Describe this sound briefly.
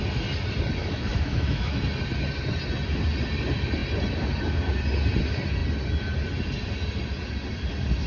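Freight train of covered hopper cars rolling past close by: a steady rumble of steel wheels on rail, with clacking as the wheels cross rail joints.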